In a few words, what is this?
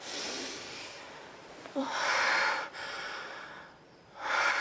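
breathing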